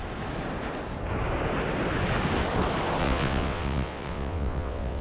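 Ocean surf breaking and washing around a wader standing knee-deep. A wave's hiss swells about a second in and fades after about four seconds, over a steady low rumble of wind on the microphone.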